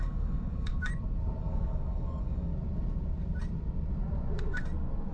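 Steady low rumble of the Millennium Falcon simulator cockpit, with a few short clicks and beeps as the glowing console buttons are pressed.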